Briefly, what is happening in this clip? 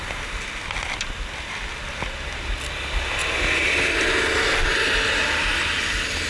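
Kawasaki Ninja 250 engine pulsing evenly.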